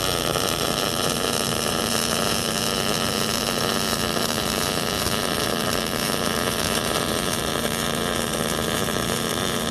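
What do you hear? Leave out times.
Short-circuit MIG welding arc at medium inductance (setting 5 of 9), running steadily as a bead is laid.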